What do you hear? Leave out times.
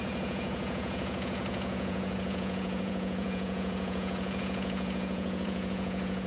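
Fishing boat's engine running steadily at an even idle-like speed, a constant low hum.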